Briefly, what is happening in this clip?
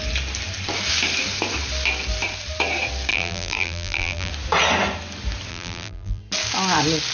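Chopped preserved radish sizzling as it fries in oil, stirred with a spatula that clicks and scrapes against the pan.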